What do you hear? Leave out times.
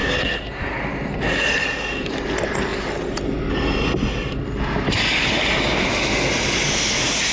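Firefighting hose nozzle spraying a jet of water onto a burnt-out truck cab.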